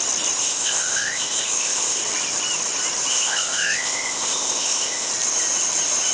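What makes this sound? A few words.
insects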